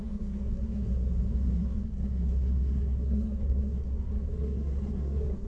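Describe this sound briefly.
Inside a carriage of a CAF Class 4000 diesel multiple unit, its underfloor diesel engine drones under power as the train pulls away.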